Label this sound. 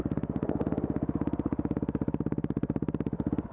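dirt bike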